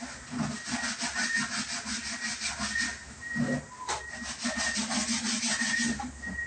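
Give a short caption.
Wet clothes being scrubbed by hand in a plastic bucket.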